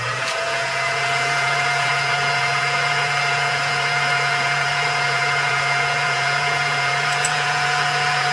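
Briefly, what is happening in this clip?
Supermicro 1U server's cooling fans ramping up under a full-CPU Prime95 stress test.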